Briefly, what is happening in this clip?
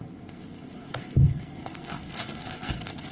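Takeout food packaging handled on a table: light crinkling and rustling of a plastic or paper packet with a few short, soft thumps on the tabletop.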